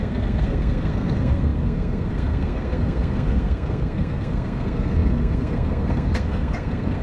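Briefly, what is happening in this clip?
Kashima Rinkai Railway 6000 series diesel railcar running along the line, heard from inside the passenger cabin: a steady, loud mix of engine and wheel-on-rail noise, heaviest in the low end.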